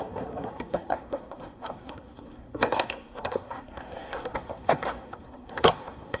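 Hands pushing and working the plastic radiator grille of a Mercedes-Benz R-Class to free its clips: a run of irregular clicks, knocks and plastic rattles, loudest about three seconds in and again about six seconds in. The grille does not come free.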